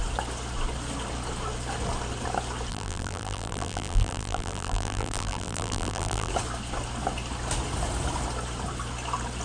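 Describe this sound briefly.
Aquarium filter trickling steadily with a low hum, under scattered light taps and scrapes from a cardboard box being cut open.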